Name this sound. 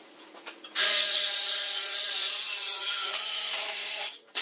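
reciprocating saw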